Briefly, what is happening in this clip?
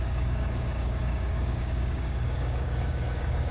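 GAZ-66 truck's engine being started and run, heard from inside the cab.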